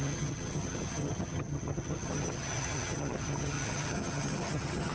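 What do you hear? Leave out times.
Ashok Leyland diesel bus under way on the road: a steady, loud engine and road rumble with some wind noise.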